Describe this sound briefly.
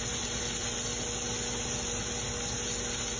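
Steak frying in butter in a foil-covered pan on a gas burner, sizzling with a steady hiss, under a steady low mechanical hum.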